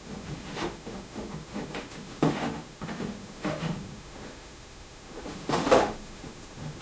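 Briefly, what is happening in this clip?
A crystal rhinestone mesh sheet being handled on a paper-covered table: irregular clinks, rattles and rustles.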